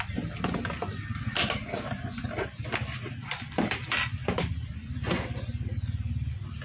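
Clicks and knocks of a handheld analog multimeter being handled and set down on a tabletop, the sharpest knock about a second in and a quick cluster a little past the middle, over a steady low hum.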